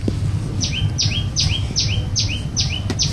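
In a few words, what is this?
bird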